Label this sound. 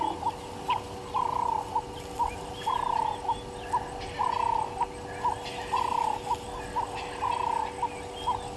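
frog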